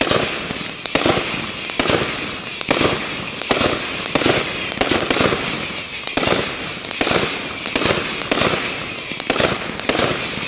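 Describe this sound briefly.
A 48-shot 500 g consumer fireworks cake firing shot after shot.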